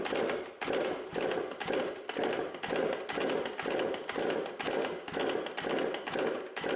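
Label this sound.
dirt bike engine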